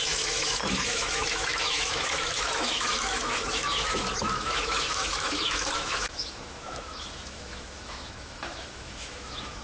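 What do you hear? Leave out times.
Running water as raw chicken drumsticks are rinsed by hand, with scattered knocks against an enamel bowl.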